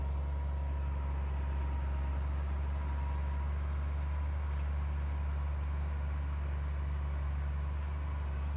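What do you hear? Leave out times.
Komatsu D60P bulldozer's diesel engine running steadily: a loud, even low drone with a thin steady high tone over it, holding constant throughout.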